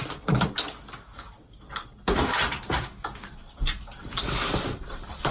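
Small handling noises: scattered light clicks and knocks, with a soft rustle of a crinkly snack wrapper being handled near the end.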